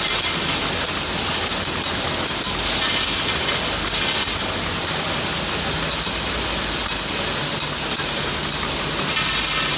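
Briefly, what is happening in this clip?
MWCA Mini Wrap candy wrapping machine running: a steady mechanical hum and hiss with a fast, irregular stream of clicks.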